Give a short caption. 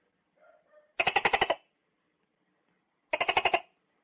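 Tokay gecko calling.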